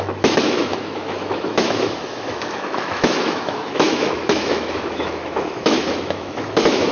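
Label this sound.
fireworks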